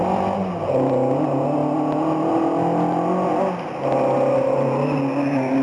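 Historic rally car's engine running hard under acceleration up a climb. Its note drops about half a second in, and the sound dips briefly about three and a half seconds in before coming back louder.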